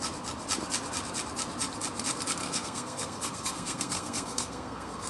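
A garlic clove rasped back and forth on a small metal hand grater: faint, quick, even strokes, several a second, that stop about four and a half seconds in.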